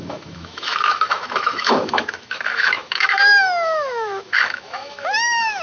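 A young kitten meowing twice: a long meow that falls in pitch, then a shorter one that rises and falls near the end. Before the meows, light clicks and rustling.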